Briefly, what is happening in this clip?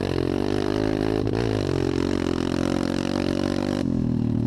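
Motocross dirt bike engine heard from on the bike, revving up and down over and over as the throttle is opened and closed around the track.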